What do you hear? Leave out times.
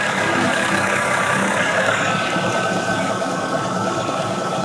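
Diesel engine of a telescopic handler running steadily at idle.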